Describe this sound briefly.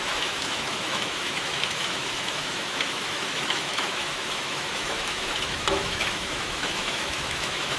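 Steady heavy rain, a dense hiss full of distinct individual drop hits.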